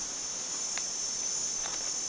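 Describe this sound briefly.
Steady, high-pitched chorus of insects trilling without a break.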